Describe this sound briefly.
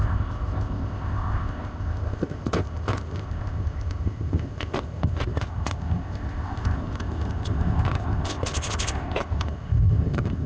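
Plastic dashboard trim of an EK Honda Civic being pried loose and handled.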